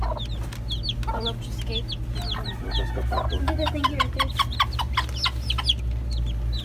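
Baby chicks peeping in short, high, falling chirps, with the mother hen clucking. About four seconds in the hen gives a quick run of clucks, her food call to the chicks as she pecks at a roach.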